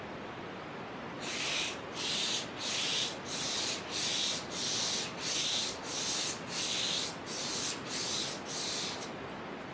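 A foam brush swishing back and forth across cold-pressed cotton watercolour paper: about a dozen even strokes, roughly two a second, starting about one and a half seconds in.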